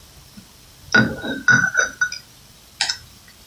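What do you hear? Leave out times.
Metal razor clicking and clinking against a ceramic bowl several times, a few of the knocks leaving a brief ring, as it is dipped and knocked clean.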